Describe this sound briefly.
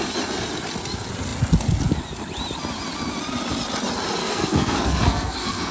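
Traxxas Bigfoot No. 1 RC monster truck driving over gravel: a faint electric-motor whine that rises and falls with the throttle, over tyres crunching on loose stones, with irregular low thumps.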